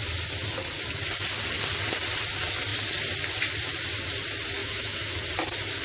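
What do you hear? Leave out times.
Masala-coated prawns sizzling steadily as they shallow-fry in coconut oil in a non-stick pan, with a few faint clicks now and then from a metal spoon turning them.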